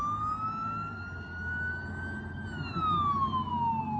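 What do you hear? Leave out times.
Police car siren giving one slow wail.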